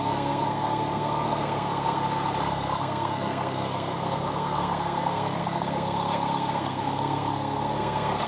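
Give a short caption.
Vehicle engine running steadily while driving, its pitch holding fairly even throughout.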